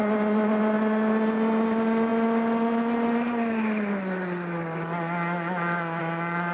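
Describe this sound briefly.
Two-stroke racing kart engine heard onboard.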